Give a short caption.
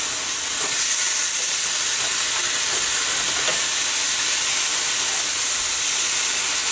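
Chicken breasts sizzling in frying pans: a steady hiss that slowly grows quieter, with a few light clicks of a spatula against a pan as the pieces are turned.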